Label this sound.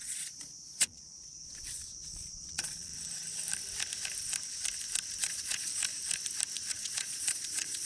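insects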